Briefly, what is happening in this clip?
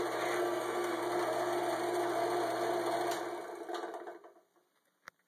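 Belt-driven stationary jigsaw with cast iron pulleys and V-belt running steadily with an even hum, described as much quieter and very stable.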